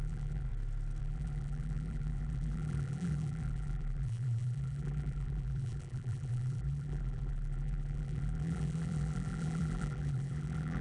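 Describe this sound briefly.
Polaris RZR XP 1000 side-by-side's parallel-twin engine running under way, heard from inside the open cab.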